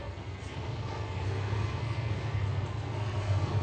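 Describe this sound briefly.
Cummins ISL9 inline-six diesel engine of a NABI 40-foot transit bus, running steadily under way with a deep, even rumble.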